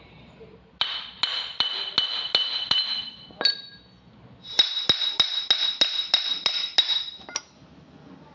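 Metal being hammered in two quick runs of about three blows a second, each blow ringing with a high metallic tone, with a single clink between the runs and one after.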